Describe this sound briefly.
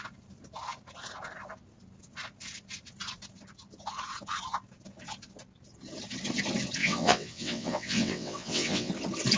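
Teeth being brushed with a toothbrush: faint, irregular scrubbing strokes.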